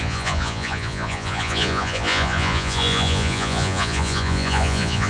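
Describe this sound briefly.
Water sloshing and trickling as stainless steel utensils are washed by hand in a large steel basin.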